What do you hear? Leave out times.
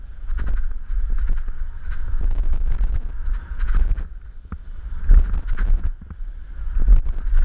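Wind buffeting the microphone in a steady low rumble as a BMX bike is ridden over a dirt-jump trail.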